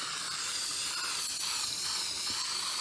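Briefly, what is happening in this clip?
Aerosol spray paint can hissing in long, steady sprays.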